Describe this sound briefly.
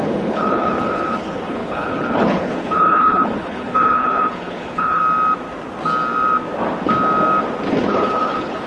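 CAT 374F hydraulic excavator digging blasted quarry rock: rocks knocking and scraping against the bucket over the running diesel engine.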